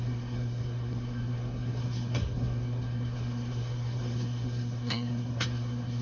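Egg-and-vegetable toast patties and melting butter sizzling on a steel flat-top griddle, with a few sharp scrapes and taps of a metal spatula on the steel. A steady low hum runs underneath.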